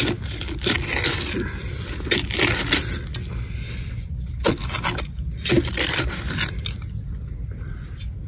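Small high-carbon-steel shovel blade digging sandy soil: about half a dozen sharp stabs and gritty scrapes as the blade is driven in and dirt is scooped out. The strokes stop about two-thirds of the way through.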